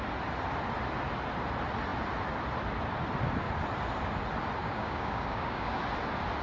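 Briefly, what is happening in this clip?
Steady wash of road traffic noise from busy riverside roads.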